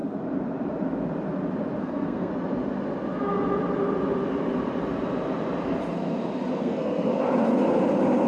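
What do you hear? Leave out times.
Six-car subway train arriving through the tunnel and running into the underground platform.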